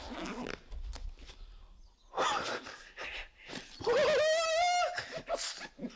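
A high, wavering cry held for about a second, starting about three and a half seconds in, with shorter vocal sounds before it.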